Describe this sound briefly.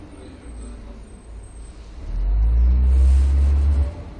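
Van Hool AG280 articulated bus heard from inside its trailer section while it drives.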